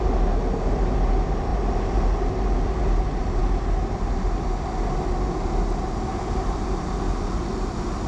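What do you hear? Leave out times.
A Seoul Metro Line 2 train crossing Jamsil Railway Bridge.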